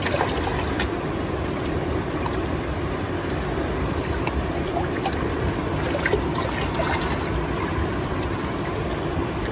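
Black plastic gold pan being swirled and shaken in a shallow river, its water sloshing, with scattered light ticks of sand and gravel against the pan over the steady sound of the stream.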